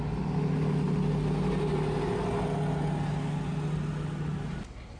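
A car engine running at a steady, even speed, slightly louder in the middle, that cuts off abruptly near the end.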